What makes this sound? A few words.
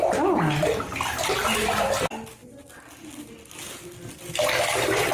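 pouring water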